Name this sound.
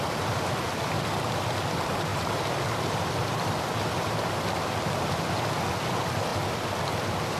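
river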